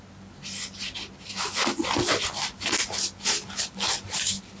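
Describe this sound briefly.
An Adidas Predator goalkeeper glove being handled and pulled onto a hand, its knit cuff tugged over the wrist: a run of short, irregular rustling and scraping strokes.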